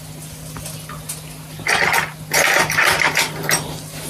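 Nearly quiet for the first half, then a quick run of small clicks and rustles lasting about two seconds: fishing tackle being handled on a tabletop.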